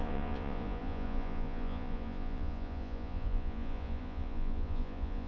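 Airbus A350-1000's twin Rolls-Royce Trent XWB-97 turbofans heard from the ground as the airliner flies away after a low pass: a loud, steady, deep rumble of jet noise.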